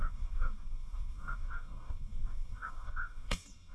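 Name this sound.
goose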